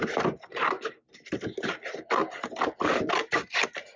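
Scissors snipping through a sheet of printed kraft paper in a quick, uneven run of cuts, about three to four a second.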